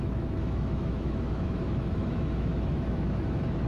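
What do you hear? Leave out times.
Helicopter in flight heard from inside the cabin: the engine and rotors make a loud, steady noise, mostly low.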